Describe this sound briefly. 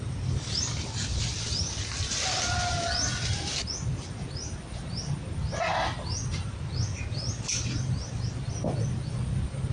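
Small birds chirping faintly, a steady stream of many short high chirps, with a few sharp clicks standing out over them.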